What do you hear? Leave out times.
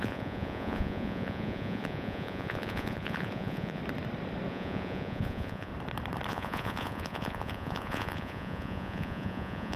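Hurricane wind and wind-driven rain: a loud, steady rush with frequent sharp cracks of gusts buffeting the microphone.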